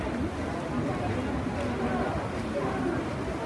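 Indistinct overlapping voices of spectators and officials in an indoor swimming hall, over a steady wash of reverberant hall noise.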